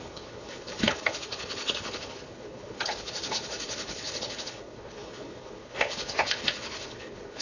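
Scrubbing and wiping a circuit board with a tissue and a small tool: rapid scratchy rubbing strokes in three bouts, with a few sharper clicks, cleaning off flux around a freshly soldered joint. A faint steady hum sits underneath.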